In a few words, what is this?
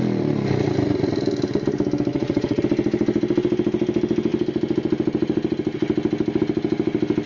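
dirt bike engine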